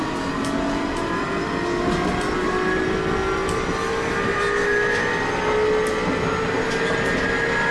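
JR East 719 series electric train's traction motors giving their jet-like whine, rising steadily in pitch as the train gathers speed, over the rumble of wheels on rail.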